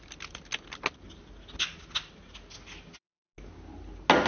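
Small flush cutters snipping pieces and supports off a 3D-printed resin casting tree: a quick run of sharp clicks, several a second, with a few louder snaps in the middle. After a brief silence there is one louder noisy burst of handling sound near the end.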